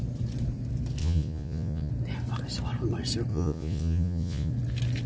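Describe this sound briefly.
Light clicks and scrapes of a hoop net and fishing line being handled on pavement around a landed striped bass, over a steady low hum.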